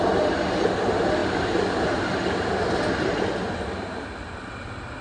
Soundscapes > Urban
The sound of a passing tram recorded on a phone in Tampere
Field-recording, Railway, Tram